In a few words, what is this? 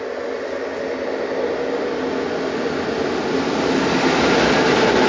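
train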